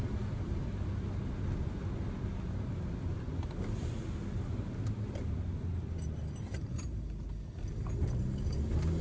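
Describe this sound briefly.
Turbocharged Volkswagen four-cylinder with an open downpipe cutout, heard from inside the cabin while driving: a steady engine drone over road noise.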